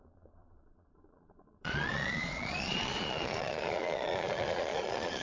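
Electric Losi LMT RC monster truck running on a 3S battery: faint and muffled for the first two seconds, then close and loud. Its motor and gear whine rises in pitch as it accelerates, eases down and holds, over the hiss of tyres scrubbing on pavement.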